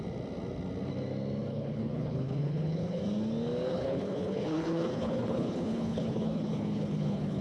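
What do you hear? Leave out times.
Motorcycle engine heard from on board over wind noise, its pitch repeatedly rising under acceleration and dropping off through the bends.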